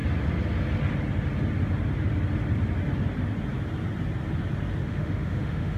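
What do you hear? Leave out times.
Car ferry's engine running steadily under way, a constant low drone.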